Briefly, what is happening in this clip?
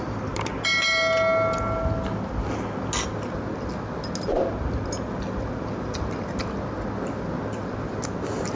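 Eating by hand from steel bowls and plates: small scattered clicks of fingers and dishes over a steady background hiss.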